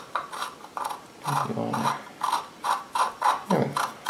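3D-printed plastic ear cap being screwed by hand onto the threaded earpiece of a 1920s Brandes radio headphone: a gritty scraping with each twist, about three strokes a second, the fine threads fouled with old tape residue.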